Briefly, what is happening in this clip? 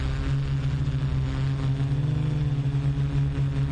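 Quadcopter drone motors and propellers picked up by the onboard camera.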